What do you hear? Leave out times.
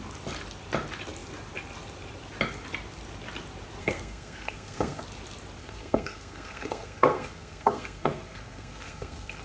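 A man eating chapagetti black bean noodles with chopsticks.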